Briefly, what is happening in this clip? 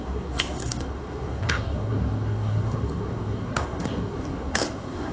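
Small handling noises from a plastic model car body: scattered sharp clicks and crackles as the green forms are pried out of the dried white filler in its wheel arches.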